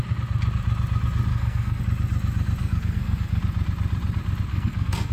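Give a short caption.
Triumph parallel-twin motorcycle engine idling steadily with a low pulsing beat.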